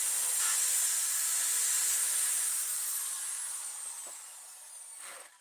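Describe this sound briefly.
Corded electric drill boring holes in a wooden board.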